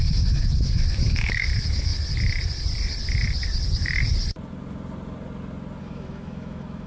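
Frogs calling in a wetland: a high, pulsing chorus with a string of short repeated calls over a low rumble. About halfway through it cuts off abruptly, leaving only a faint steady low hum.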